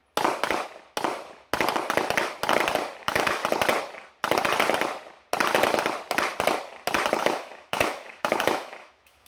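Handgun fire from several shooters on a firing line at once: rapid, irregular, overlapping shots, several a second, that stop about eight and a half seconds in.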